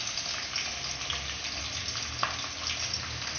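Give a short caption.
Sliced onions sizzling as they go into hot oil in a kadai: a steady frying hiss with a few light clicks.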